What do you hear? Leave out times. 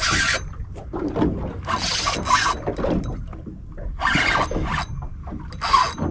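Spinning fishing reel working while a fish is played on a bent rod: a run of short, irregular rasping bursts from the reel, over a low steady rumble of boat and water.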